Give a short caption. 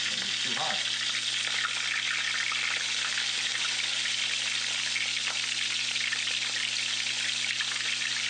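Battered razor clam strips frying in hot oil in a cast iron skillet.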